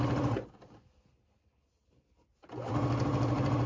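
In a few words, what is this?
sewing machine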